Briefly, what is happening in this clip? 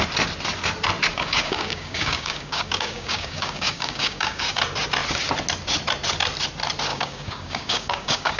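Scissors cutting through folded white chart paper along a drawn outline: a steady run of short snips.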